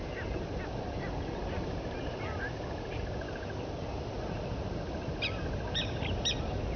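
Wild birds calling: a fast trill through the middle, then a few louder, harsh calls about five and a half to six and a half seconds in, over a steady low background noise.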